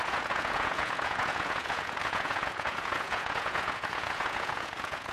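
A long string of firecrackers crackling in rapid, continuous bangs, with a crowd clapping along.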